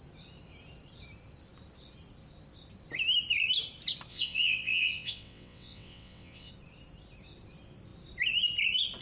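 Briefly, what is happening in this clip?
Olive thrush singing.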